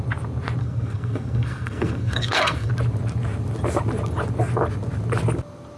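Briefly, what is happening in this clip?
Newborn Boxer puppies suckling at their mother.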